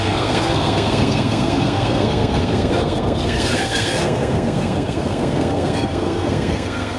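Triumf PGD-400 slab resaw running as slabs are fed through it: a steady mechanical noise of the electric circular saw and its feed, with a brighter, higher hiss for about a second roughly two and a half seconds in as the saw cuts.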